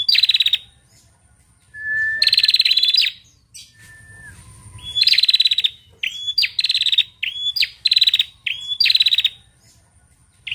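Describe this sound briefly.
Female tailorbird calling.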